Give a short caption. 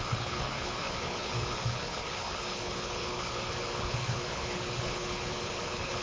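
Power tool motor running steadily with a constant whine.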